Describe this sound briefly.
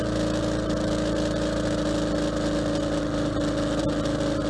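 Ural sidecar motorcycle's flat-twin engine running at steady road speed, with wind and road noise.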